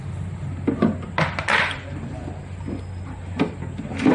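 A hollow white plastic toilet flush tank being handled and turned over: a few light knocks and clatters of plastic, the loudest one near the end, over a faint steady hum.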